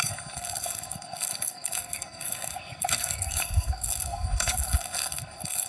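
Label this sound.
kitchen utensils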